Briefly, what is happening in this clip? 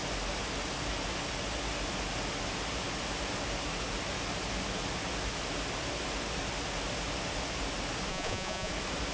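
Steady, even rush of water from Shiraito Falls, a wide curtain of many thin falls pouring off a cliff, mixed with the shallow rocky stream flowing below it.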